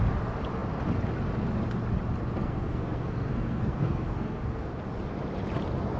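Small boat's outboard motor running steadily at low speed, mixed with wind buffeting the microphone and water moving along the hull.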